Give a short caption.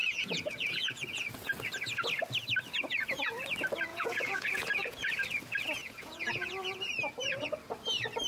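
A flock of chickens calling.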